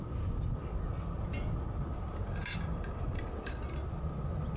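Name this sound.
cookware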